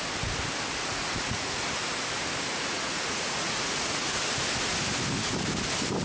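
Steady rushing hiss of wind through the trees, growing a little louder, with low gusts of wind buffeting the microphone near the end.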